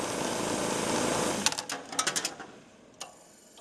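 Waste oil burner running with a steady motor hum, then switched off a little under two seconds in, the hum dying away. As the oil solenoid coil loses current and releases the screwdriver it was holding, a quick clatter of light metallic clicks follows, and one more click near the end.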